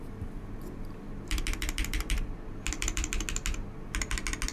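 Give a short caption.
Think6.5 V2 mechanical keyboard with SP-Star Ayara switches on an FR4 plate and GMK keycaps.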